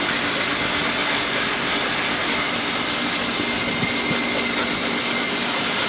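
Steady background hum and hiss with a faint high whine, unchanging throughout, with no distinct sounds standing out.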